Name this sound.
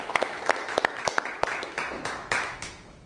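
applause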